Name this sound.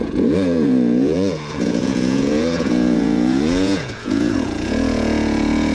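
motorcycle engine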